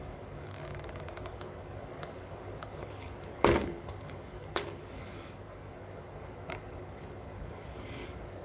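Handling noises from a hot glue gun, popsicle sticks and cardboard on a tabletop: scattered light clicks and taps, with two sharp knocks about three and a half and four and a half seconds in as things are set down.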